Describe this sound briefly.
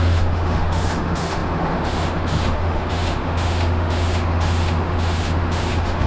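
Aerosol spray can of adhesion promoter hissing in many short passes as coats go onto plastic motorcycle fairings, over the steady hum of a box fan.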